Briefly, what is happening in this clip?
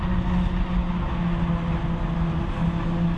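Self-propelled forage harvester chopping maize, its engine and chopper running with a steady heavy drone and hum, while a Case IH Optum 300 tractor runs alongside pulling the silage trailer.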